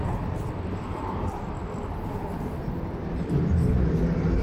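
City street traffic noise, with a vehicle's engine rumbling louder from about three and a half seconds in.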